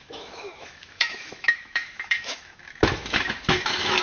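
Steel engine hoist clanking and rattling as it is hauled out of a car's hatch and set down on concrete: a few separate metal knocks, a loud clank about three seconds in, then a stretch of scraping and rattling metal.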